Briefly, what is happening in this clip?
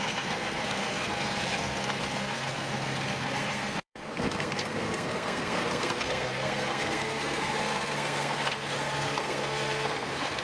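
Tractor engine running under load while a PTO-driven Valentini Rambo 1000 stone crusher grinds up the road surface, a loud, dense, steady crushing clatter.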